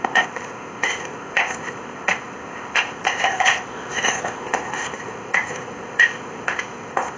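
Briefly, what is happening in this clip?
Metal spoon clinking and scraping against a steel bowl while a thick batter is scooped and stirred.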